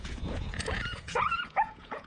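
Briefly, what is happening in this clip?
Husky vocalizing: many short yelps and whines, some of them sliding up and down in pitch, repeated again and again.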